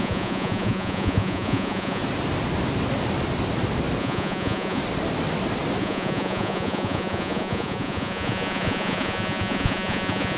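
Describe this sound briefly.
Waterfall and rushing river water, a loud, steady rush.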